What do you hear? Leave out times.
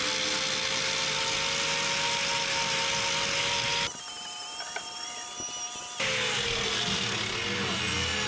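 Hand-held angle grinder with a trimming disc running and grinding horn off a cow's claws: a steady motor whine with a gritty grinding noise, cutting in and changing abruptly at several points.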